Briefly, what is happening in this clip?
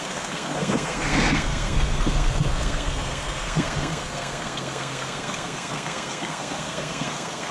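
Small stream running steadily over stones.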